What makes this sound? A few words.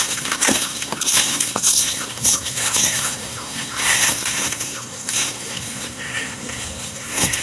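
leaves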